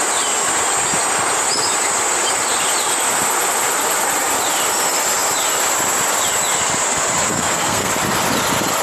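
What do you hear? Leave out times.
Insects calling at dusk: a steady high-pitched trill with rows of short repeated chirps over it.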